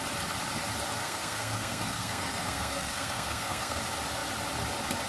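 Potato namkeen pieces deep-frying in hot oil: a steady sizzle, with one faint click about five seconds in.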